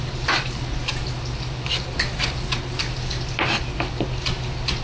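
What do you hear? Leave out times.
Kitchen knife chopping small red chili peppers on a plastic cutting board: quick runs of sharp taps of the blade against the board, with short pauses between runs.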